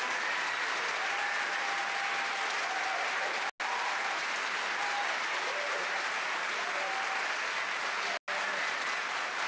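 Concert audience applauding steadily, with a few voices calling out over the clapping. The sound drops out for an instant twice.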